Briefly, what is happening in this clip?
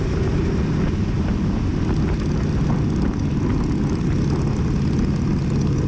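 Motorcycle engine running steadily at cruising speed along the road, heard from the bike the camera rides on. Wind and road noise rush over the microphone.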